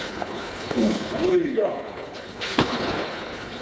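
A man's strained, pitch-bending shout as a strongman swings and hurls a round throwing weight upward, then one sharp bang nearly three seconds in as the weight strikes something.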